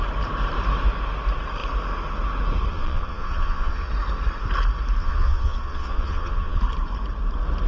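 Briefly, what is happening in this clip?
Sea water sloshing and lapping against a GoPro camera floating at the surface, with low wind rumble on its microphone throughout.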